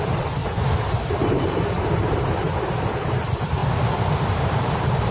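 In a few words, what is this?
golf club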